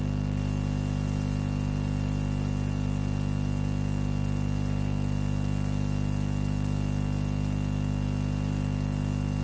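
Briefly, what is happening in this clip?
Steady low electrical hum with an even hiss and a faint high steady tone, unchanging in level.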